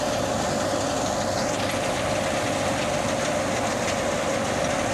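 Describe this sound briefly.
Khoski wheat thresher running steadily as wheat sheaves are fed into it, giving a loud, even mechanical hum with a steady drone that does not change.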